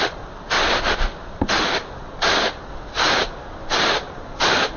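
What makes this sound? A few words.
winnowing tray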